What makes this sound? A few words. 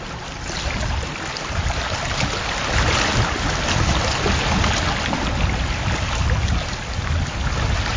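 sea waves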